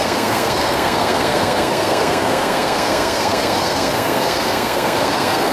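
Mountain stream running over a riffle: a steady rush of flowing water, with one short sharp click just after the start.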